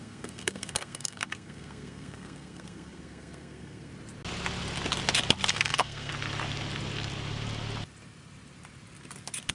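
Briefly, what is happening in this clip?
A car tyre rolling slowly over objects and crushing them, with sharp cracks, crunches and crackles over the low hum of the car's engine. The sound changes abruptly several times from one short take to the next.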